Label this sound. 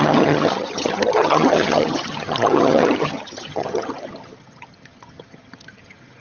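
kayak paddle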